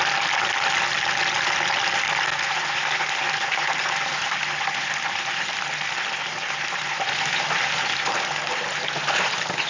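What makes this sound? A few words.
frying oil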